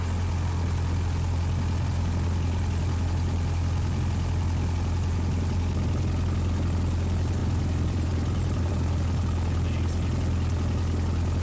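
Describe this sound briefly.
Cessna 172S's four-cylinder Lycoming engine and propeller heard from inside the cabin, running steadily at low taxi power. The pitch shifts slightly a few times.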